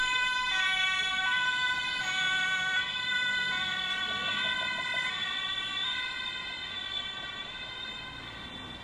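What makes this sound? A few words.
siren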